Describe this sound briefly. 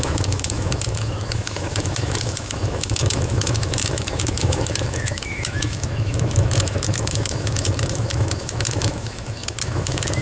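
Wood campfire crackling and popping, sharp snaps coming irregularly and in clusters over a low steady rumble.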